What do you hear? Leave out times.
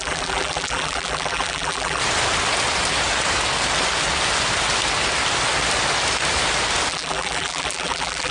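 Steady rain falling, an even hiss with scattered individual drops ticking through it; no thunder.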